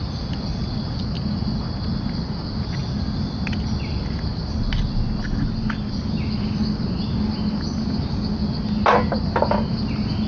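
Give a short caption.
Steady high-pitched chirring of insects, with a few sharp clicks and knocks from cooking as eggs are cracked into a frying pan.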